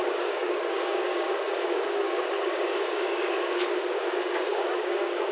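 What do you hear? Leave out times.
Heavy diesel engine of earthmoving machinery running steadily.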